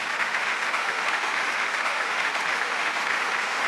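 Crowd applause: a dense, steady clapping.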